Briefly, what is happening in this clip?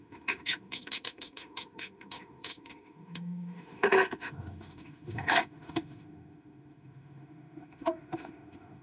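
Kitchen handling while mixing a sauce: scattered clicks and knocks of a mug, bottles and a metal spoon against a melamine bowl and the counter.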